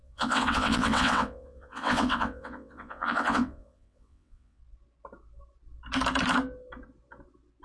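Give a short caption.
Computer keyboard typing in about five short bursts of rapid keystrokes.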